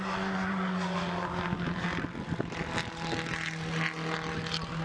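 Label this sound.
race car engine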